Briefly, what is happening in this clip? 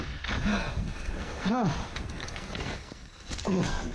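Skis hissing and scraping through fresh powder snow in rushes that rise and fall with each turn, with wind on the camera microphone.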